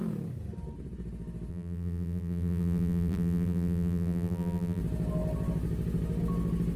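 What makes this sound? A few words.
motorcycle exhaust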